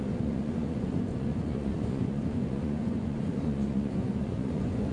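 Steady rumble of an Airbus A320's engines and airflow heard inside the passenger cabin during landing, with a steady low hum running through it.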